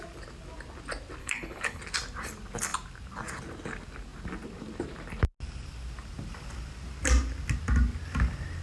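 Close-miked chewing and wet mouth clicks of someone eating chili-powder-coated braised octopus. About five seconds in there is a brief cut to silence, and near the end several low thumps with handling noise follow.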